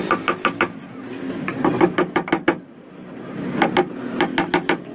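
Small hammer tapping nails with quick, light blows in three runs, with short pauses between them, to fix a metal ball-bearing drawer slide to a particleboard cabinet side.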